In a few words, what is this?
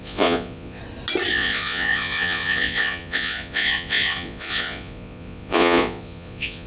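spoon and wok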